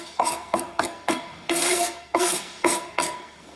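A knife scraping and knocking diced onion off a tilted wooden cutting board into a bowl: about ten sharp knocks with scrapes between, two to three a second, each with a short metallic ring.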